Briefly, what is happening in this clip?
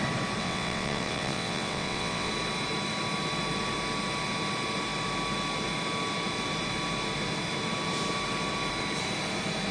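Matsuura H.Plus-405 horizontal machining center running: a steady mechanical hum with several thin whining tones.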